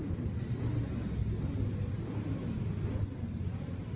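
A procession of motorcycles riding past close by, engines running steadily, with pitch rising and falling as the bikes go by.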